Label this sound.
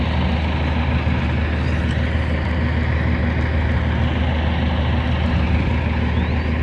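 engine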